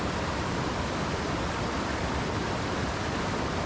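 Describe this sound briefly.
Rushing mountain stream, first heard from underwater as a loud, deep, dull rush with little hiss.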